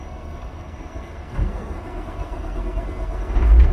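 Semi truck's diesel engine starting: a low rumble that builds from about halfway through and grows louder near the end.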